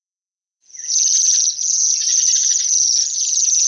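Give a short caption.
Bohemian waxwing calls.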